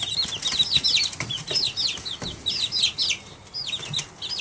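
A group of young chicks peeping continuously, several short high peeps a second, each falling in pitch. A few soft knocks sound among them.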